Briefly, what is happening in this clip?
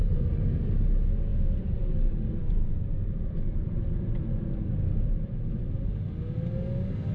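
Engine of a snow-plowing vehicle running under load, its pitch rising and falling again and again as it revs up and eases off.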